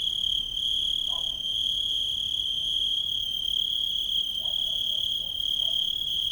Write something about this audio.
Soundscapes > Nature
AMBIENCE EXT NIGHT-COUNTRYSIDE PORTUGAL
Night ambience recorded in Malhadas, Miranda do Douro, Portugal. Usual insects sounds, dogs barking, a car drive by, an ocasional far low frequency thump used to scare hogs from the crops. The gear used: zoom f8 recorder sennheiser mkh 8050+8030 MS cinela zephyx wind protection.